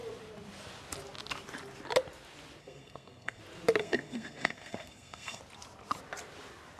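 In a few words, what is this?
clicks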